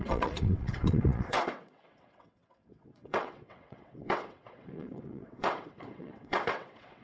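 Gunshots on a firing range: about five sharp reports at irregular intervals of roughly a second, one of them a quick double, each with a short echo.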